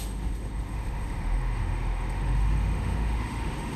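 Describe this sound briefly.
Loaded heavy diesel truck running at low speed as it drives off a ferry ramp, with several short hisses of air from its brakes early on the way.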